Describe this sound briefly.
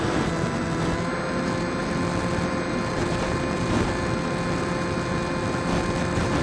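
Drifter ultralight aircraft's engine and propeller running steadily at high power in flight, with wind rush over the open cockpit.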